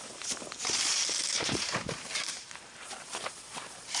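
Airsoft rifles firing: a dense flurry of sharp pops and clicks between about one and two and a half seconds in, with a few more near the end.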